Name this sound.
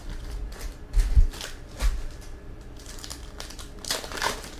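card pack wrapper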